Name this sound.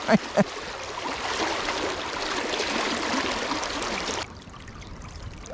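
river water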